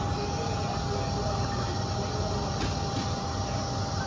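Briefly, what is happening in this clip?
A fire engine's diesel engine running steadily, with a steady high whine over it and a few sharp knocks.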